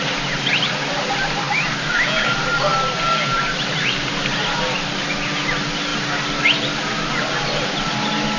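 Outdoor bush ambience: a dense insect chorus with many short chirping calls scattered throughout, over a faint steady low hum.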